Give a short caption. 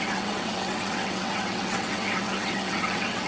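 Aquarium water circulating: a steady trickling, bubbling water sound over a constant low hum, with no change throughout.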